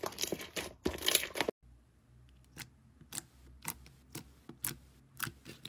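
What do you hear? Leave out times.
Hands squishing, pressing and stretching slime: a dense run of sticky clicks and crackles.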